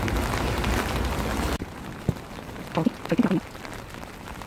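Steady rain hiss with a low rumble, cutting off suddenly about two seconds in. After that it is quieter, with one sharp click and a few faint, short voice-like sounds.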